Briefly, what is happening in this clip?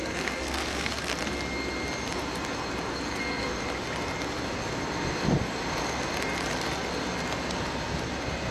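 Boeing 747-400 during pushback: a steady jet whine over a broad rumble and hiss.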